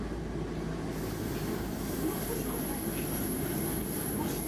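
Stockholm Metro C14 train car under way, heard from inside the passenger car: a steady low rumble of wheels on rail. About a second in, a thin high-pitched wheel squeal sets in and holds.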